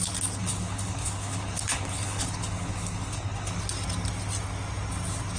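Small clicks and light rustling of a plastic lens-protector case and its backing card being handled, with one sharp click about one and a half seconds in.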